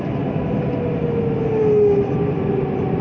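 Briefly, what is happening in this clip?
Tractor pushing a front-mounted snow plow through snow: the engine runs steadily under load, with whining tones that slide up and down in pitch.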